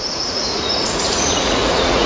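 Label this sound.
ambience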